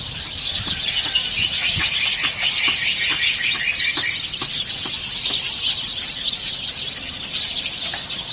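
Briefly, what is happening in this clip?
Many small birds chirping and twittering without pause.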